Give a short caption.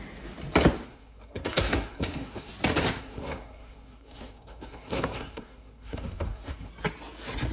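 Cardboard shipping box being opened by hand: packing tape slit and torn, flaps pulled and scraped open.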